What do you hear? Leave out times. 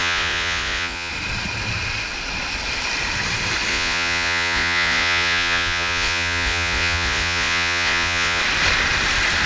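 Rushing whitewater of a steep river rapid, heard close up from a kayak running it, with a few short low thumps.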